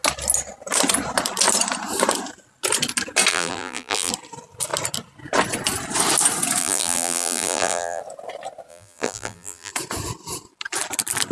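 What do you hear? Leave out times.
Footsteps crunching on loose gravel and broken rubble, coming in irregular clusters with short pauses between them.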